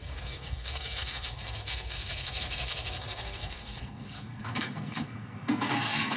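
Salt shaken from a plastic shaker onto aubergines: a fine rapid rattle and patter of grains for about four seconds, followed by a few sharp knocks and clatter of kitchen items near the end.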